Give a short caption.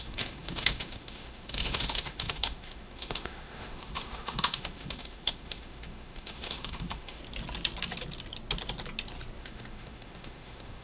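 Typing on a computer keyboard: irregular keystroke clicks in quick runs with short pauses between them.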